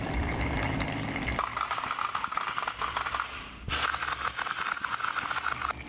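Plastic balls rolling and clattering down a wooden marble-run track with wavy channels: a fast run of clicks and knocks, with a steady rolling whirr through the middle.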